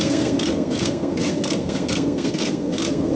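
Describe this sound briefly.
Ariane 5 rocket in powered climb, heard from the ground: a steady low rumble with dense, irregular crackling from its two solid rocket boosters and Vulcain main engine.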